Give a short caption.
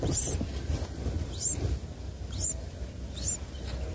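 Nestlings peeping in the nest.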